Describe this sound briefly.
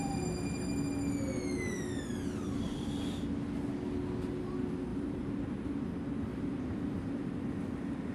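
Siemens S70 (TriMet Type 5) light rail train braking into a stop.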